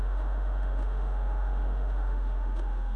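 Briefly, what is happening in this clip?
Electric motor and propeller of a foam RC aerobatic plane, heard from inside the fuselage: a steady whine whose pitch follows the throttle.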